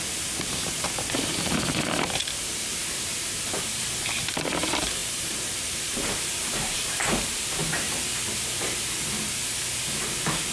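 A steady hiss, with a few soft rustles and knocks of bedding as a baby moves on a floor bed.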